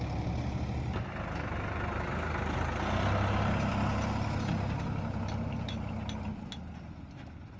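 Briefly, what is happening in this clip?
Farm tractor's diesel engine running hard, pulling a loaded trolley, its note rising and falling with the load.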